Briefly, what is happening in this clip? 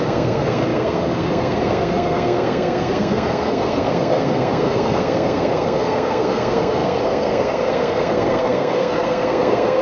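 Tokyo Metro 18000 series electric train departing and accelerating, with the whine of its Mitsubishi SiC VVVF inverter and traction motors gliding up in pitch over the rumble of wheels on rail.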